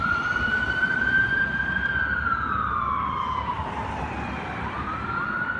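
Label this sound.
fire engine siren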